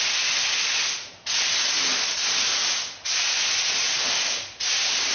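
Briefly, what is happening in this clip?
Paint spray gun hissing steadily as silver metallic base coat goes onto a car fender in long passes.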